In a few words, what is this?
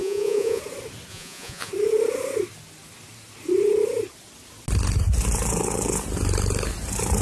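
cat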